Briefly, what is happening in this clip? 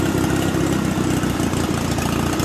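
Riding lawn mower's small engine running steadily, with a little rise and fall in level.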